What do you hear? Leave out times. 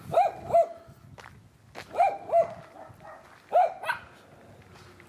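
A dog barking repeatedly.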